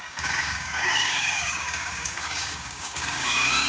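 A small motorcycle engine running steadily, with a low rumble that gets a little louder about three seconds in.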